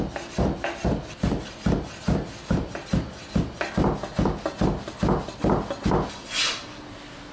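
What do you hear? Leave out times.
Knife cutting folded buckwheat soba dough on a wooden board by hand.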